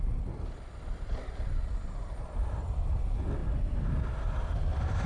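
Honda NC 750X motorcycle being ridden along a city street, its parallel-twin engine running with a steady low rumble, heard from a camera mounted on the bike; the noise gets louder about four and a half seconds in.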